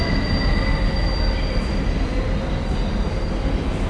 Trains Arriving and Departing (NYC Subway)
Trains arriving and departing. NYC Subway.
*If an MTA announcement is included in this recording, rights to use the announcement portion of this audio may need to be obtained from the MTA and clearance from the individual making the announcement.
nyc, station, subway, new-york, underground, field-recording, train, mta